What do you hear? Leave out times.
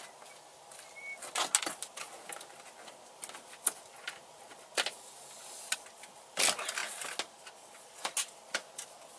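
Hands handling and routing the remote-start antenna cable: scattered rustles and light clicks.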